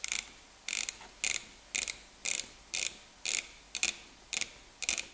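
Citizen diver's watch bezel being turned click by click, about two crisp ratchet clicks a second, eleven in all, as the refitted bezel is checked.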